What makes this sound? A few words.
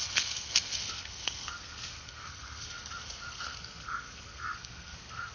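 footsteps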